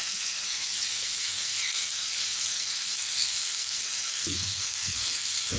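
Diced chicken breast, green onion and peppers sizzling in oil in a frying pan, a steady hiss. A few soft bumps from the silicone spatula stirring the food come near the end.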